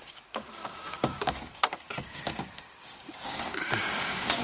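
Handling noise as a flashlight is moved about behind a car dashboard: scattered light clicks and knocks, then a rustling, rubbing sound in the last second or so.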